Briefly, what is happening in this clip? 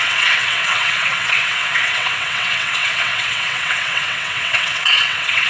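Chicken wings shallow-frying in hot oil in a pan.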